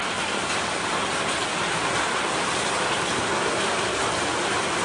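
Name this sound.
rain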